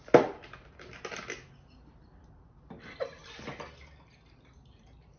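Cap of a large plastic juice bottle twisted open with a sharp click about half a second in, then juice poured into a glass jar, with a few small clicks and knocks of the bottle and glass.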